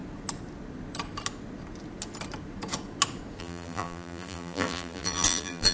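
Steel three-jaw wheel puller being fitted and hand-tightened on a pump shaft hub: its legs and central screw click and clink against the metal. The clicks are scattered at first, then come in a quick flurry of clinks about four and a half seconds in.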